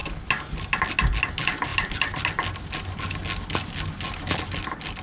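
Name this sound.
ratchet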